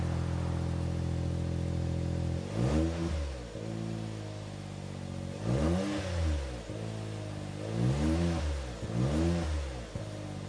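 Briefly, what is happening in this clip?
Suzuki Jimny JB64's 660 cc turbocharged three-cylinder engine idling steadily through a newly fitted ROSSO MODELLO DUSSEL GT-X aftermarket muffler.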